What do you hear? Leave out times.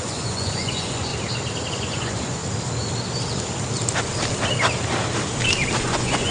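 Outdoor nature ambience cutting in out of silence: a steady high-pitched insect drone, scattered short bird chirps and a low rumble underneath.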